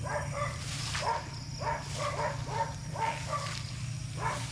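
A quick run of short animal calls, roughly two a second, each bending down in pitch, over a steady low hum.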